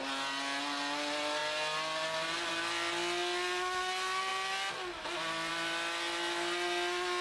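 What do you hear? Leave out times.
Ford-Cosworth GAA naturally aspirated V6 of a Ford Capri 3100 RS racing car, heard from inside the cockpit at full throttle.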